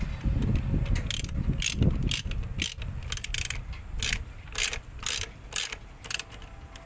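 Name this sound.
ratchet wrench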